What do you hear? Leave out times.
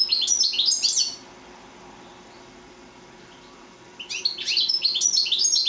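European goldfinch singing.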